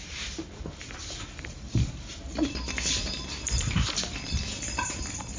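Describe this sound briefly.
A pet cat playing: scattered light knocks and scuffs.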